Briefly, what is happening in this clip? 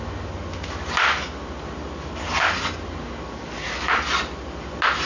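A high-carbon steel kitchen knife slicing through a tomato.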